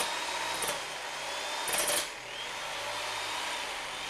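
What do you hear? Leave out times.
Toshiba 1050 W electric demolition hammer with a 17 mm chisel, hammering steadily after starting abruptly, with several louder sharp bursts. It is getting only a light test run rather than being driven into a wall.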